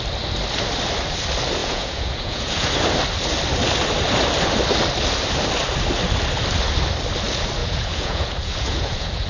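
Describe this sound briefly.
Lake waves rolling onto a sand beach.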